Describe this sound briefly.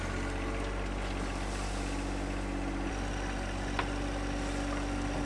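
John Deere 1025R compact tractor's three-cylinder diesel engine running steadily while the front loader works, with a few single knocks.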